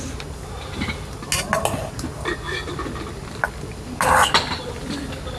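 Camp cookware and utensils clinking and knocking in short, scattered taps, with a louder clatter about four seconds in.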